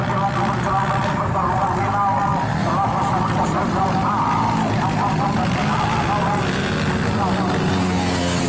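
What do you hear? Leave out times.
Several dirt bike engines running at high revs, their pitch climbing and dropping as the riders open and close the throttle around the track.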